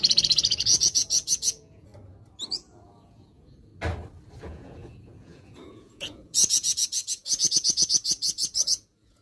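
A caged flamboyan songbird giving its harsh call in two runs of rapid, evenly repeated high notes, about eight a second, each run lasting about two seconds. The second run starts roughly halfway through, and a few single calls fall between the runs.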